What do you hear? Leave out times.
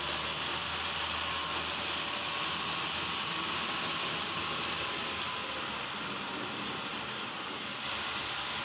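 Diesel engine of a Rusi (Belarus) tractor running hard under heavy load while it drags a trailer stacked with steel bars.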